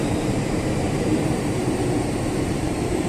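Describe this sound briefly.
An MTR M-train electric multiple unit pulling slowly into the platform right alongside: a steady, loud rumble of wheels and traction motors.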